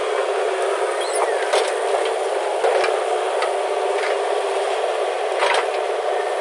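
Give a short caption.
JCB 3DX backhoe loader's diesel engine running steadily while loading mud into a dump truck, with occasional sharp metal clanks and rattles.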